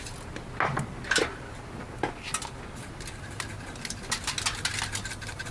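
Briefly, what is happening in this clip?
Spice shakers being shaken over food on aluminium foil: light rattling ticks with a few sharp clicks.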